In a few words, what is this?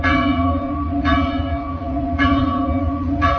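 church bell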